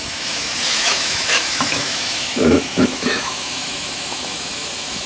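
Steady stovetop hiss from ground beef sizzling in a frying pan and a pot of water at a rolling boil, with two brief soft knocks a little past halfway.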